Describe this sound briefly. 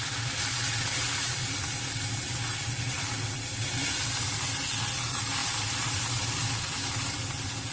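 Beef round searing in olive oil in a hot frying pan: steady sizzling that swells and eases, with a few light crackles.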